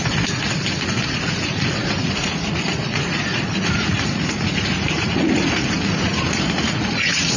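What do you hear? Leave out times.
Water running out of the open outlet valve of a solar water heater's small inlet tank and splashing onto a concrete roof.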